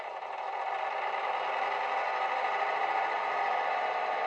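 DCC sound decoder in a model Class 128 diesel multiple unit playing a first-generation DMU diesel engine sound through small speakers; it comes in suddenly and settles to a steady running.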